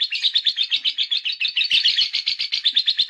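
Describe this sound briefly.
Lovebird giving a long, unbroken ngekek: a rapid, high-pitched chattering trill that runs on without a pause.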